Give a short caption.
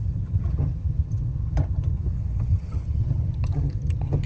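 Conventional lever-drag fishing reel being worked, its mechanism clicking irregularly over a steady low rumble.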